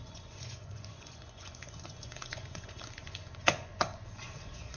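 Moong dal batter being beaten by hand in a steel bowl: soft squishing and slapping, with two sharp clicks a little after three and a half seconds in.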